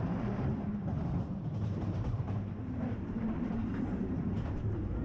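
Ghost train ride car rolling along its rails, a steady loud rumble of wheels on track with some clatter.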